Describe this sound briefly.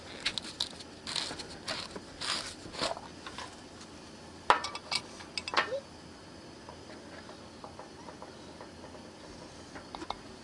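A plastic screw lid is twisted off a glass jar of Hallabong citrus tea preserve with crackly scraping turns.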